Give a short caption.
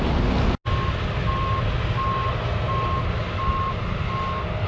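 Combine harvester and farm machinery running steadily while harvesting corn, broken by abrupt cuts between takes.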